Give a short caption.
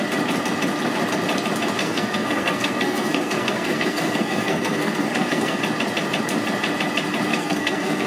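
Electric bakery mixer running steadily as its beater whips a large bowl of cream, a continuous machine hum with a fast rattling texture.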